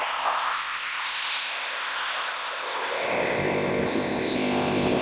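Sea surf washing on the beach, with wind on the microphone. About two and a half seconds in, the sound fills out and gets a little louder as small waves break close by.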